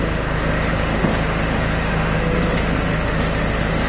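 An engine running steadily with a low, even hum. It starts abruptly just after the beginning.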